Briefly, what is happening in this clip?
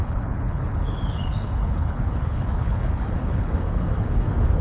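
Steady outdoor background rumble, with a few faint, short high chirps scattered through it.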